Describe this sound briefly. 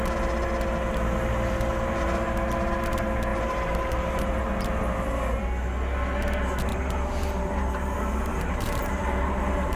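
Compact loader's engine running steadily under working load, heard from inside the cab, with tones that shift in pitch as the hydraulics work the bucket.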